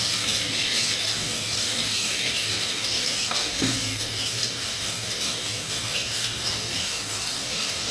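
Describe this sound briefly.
Water running steadily from the inlet hose into a semi-automatic washing machine's wash tub full of clothes: the fill stage of the wash cycle.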